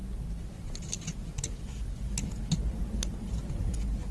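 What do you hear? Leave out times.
Metal pick scraping and ticking inside a phone's Lightning charging port as packed lint is dug out: faint scattered clicks over a low steady hum.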